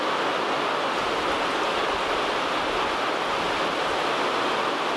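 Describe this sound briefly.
Heavy rain pouring down on the forest and streaming off the roof edge.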